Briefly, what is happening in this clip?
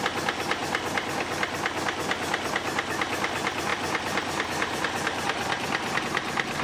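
Deutz BF12L413F air-cooled twin-turbo V12 diesel running steadily at idle with a rapid, even clatter, over the rush of its big cooling fan. The owner says the engine has a knock somewhere near the front that will mean a teardown.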